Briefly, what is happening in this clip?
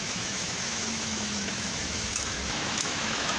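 Scattered sharp clicks and knocks of parts being handled and fitted on a front-loading washing machine's drum assembly, over a steady hiss.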